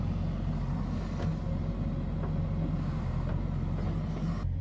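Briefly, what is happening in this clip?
JCB 3DX backhoe loader's diesel engine running and working as the backhoe arm digs and lifts a bucket of mud.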